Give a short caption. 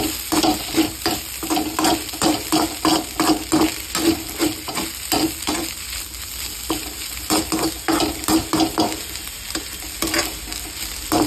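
Stir-fried noodles sizzling steadily in a metal wok.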